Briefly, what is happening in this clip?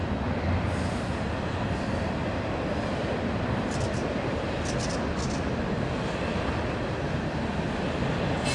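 Double-stack intermodal freight train rolling across a steel bridge with a steady rumble and clatter of wheels.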